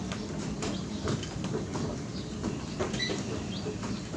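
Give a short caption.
Home treadmill in use: light, irregular knocks and clicks of feet and the moving belt over a faint steady hum.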